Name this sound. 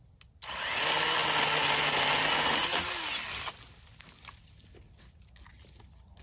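chainsaw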